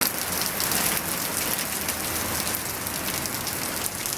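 Heavy rain pouring onto a waterlogged paved lane and its puddles: a steady hiss of rainfall with many sharp splashes of nearby drops.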